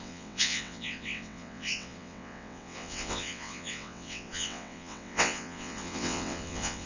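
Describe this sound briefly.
Small green-cheeked conures bathing in a shallow dish of water: repeated short bursts of splashing and wing flapping.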